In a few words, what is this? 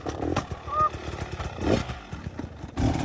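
dirt bike engine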